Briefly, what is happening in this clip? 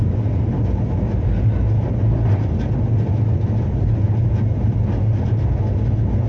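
Blackpool Balloon double-deck tram 715 running along the track, heard from inside the car: a steady low rumble of the traction motors and wheels on the rails, with occasional faint rail clicks.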